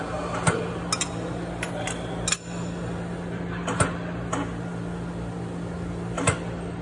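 Six-cylinder engine's crankshaft being turned by hand with a breaker bar and socket on the crank bolt: irregular sharp metallic clicks and clacks, about eight, over a steady low hum.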